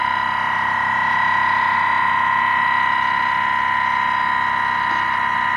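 Homemade flame-heated thermoacoustic resonant engine running and vibrating hard, giving a steady high-pitched tone with a fainter overtone an octave above.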